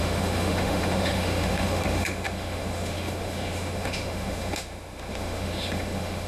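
Small handling noises of wires being twisted together and pushed into a relay module's screw terminal block: a few light, sharp clicks, the loudest about two and four and a half seconds in, over a steady low hum.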